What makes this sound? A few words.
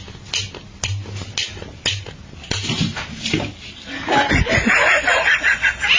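can tab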